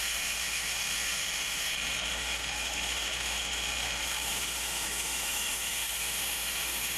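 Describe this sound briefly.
Belt grinder running steadily with a motor hum while steel is ground on the belt, smoothing the rough casting of a hatchet/hammer head. The high grinding hiss strengthens and eases as the steel is pressed and moved across the belt.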